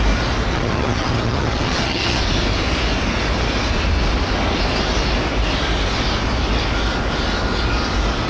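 Outdoor wind noise buffeting the microphone: a steady, uneven low rumble with a hiss over it, with no distinct events.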